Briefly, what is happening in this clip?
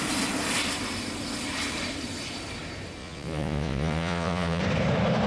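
Cessna Citation S/II business jet landing, its twin Pratt & Whitney JT15D turbofans whining on approach, with high tones falling in pitch as it passes.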